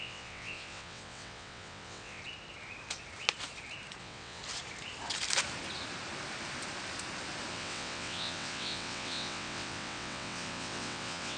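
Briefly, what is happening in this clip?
Forest ambience: a steady outdoor hiss with short, high bird chirps repeating in small groups.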